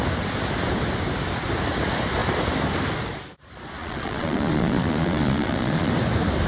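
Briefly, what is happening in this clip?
Heavy ocean surf breaking against a rock, a continuous rush of sea noise with wind buffeting the microphone.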